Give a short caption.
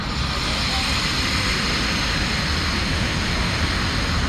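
Steady outdoor street noise: an even rushing sound with a low, unsteady rumble and no distinct events.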